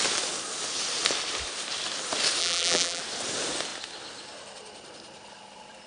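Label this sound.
grass rustling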